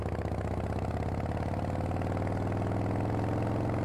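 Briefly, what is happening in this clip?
Harley-Davidson Panhead V-twin engine of a chopper pulling under way.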